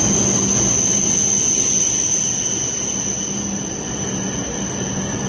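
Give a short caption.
E7 series Shinkansen bullet train running slowly past along a station platform: a steady rushing noise with a thin, high whine held on one pitch and a low hum beneath.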